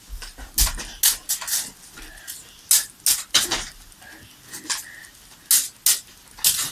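Sporadic light clicks and taps, about a dozen at uneven intervals, with faint rustling between them.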